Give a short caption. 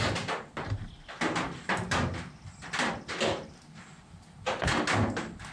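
Hands working on a Husqvarna 55 Rancher chainsaw: a run of clicks, taps and knocks of plastic and metal parts being handled and fitted.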